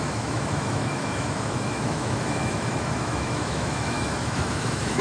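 A steady low rumble of background noise, with one short click about five seconds in.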